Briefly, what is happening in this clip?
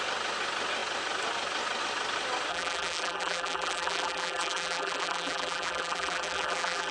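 Steady hum and hiss of an idling vehicle engine.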